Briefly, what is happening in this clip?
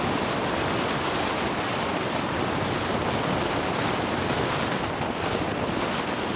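Steady rush of wind buffeting an action camera's microphone on a mountain bike riding fast down an enduro stage, mixed with tyre noise and a constant patter of small knocks and rattles from the rough trail.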